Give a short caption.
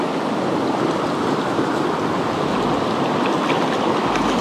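Creek water rushing steadily over rapids and a small falls, an even, continuous rush of white water.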